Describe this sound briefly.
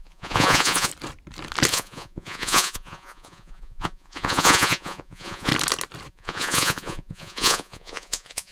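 Thick yellow slime with small beads mixed in, stretched, pulled apart and pressed by hand, giving irregular crackling and tearing sounds.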